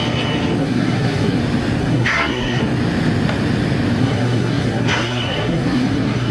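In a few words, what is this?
table saw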